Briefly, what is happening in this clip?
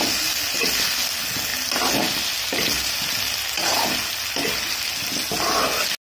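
Potato and eel pieces sizzling in hot oil in a kadai, with a spatula scraping and knocking against the pan as they are stirred with chili powder.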